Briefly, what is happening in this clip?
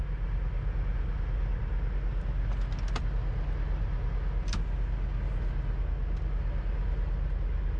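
Semi-truck's diesel engine running steadily at low revs while the rig is eased backward.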